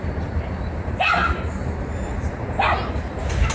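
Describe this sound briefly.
A dog barking in short bursts.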